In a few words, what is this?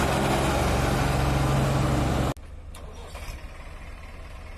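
tractor engine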